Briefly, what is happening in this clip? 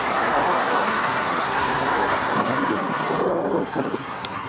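Fire engines' diesel engines running as a MAN TG fire engine moves off and drives along the street, mixed with passing road traffic.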